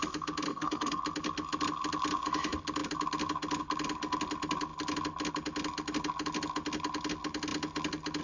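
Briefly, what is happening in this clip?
Decent Espresso machine's pump pulsing rapidly and steadily while it pushes water through the puck during a slow espresso extraction, holding the pressure at about 7 bar. Over it runs a faint tone that slowly falls in pitch.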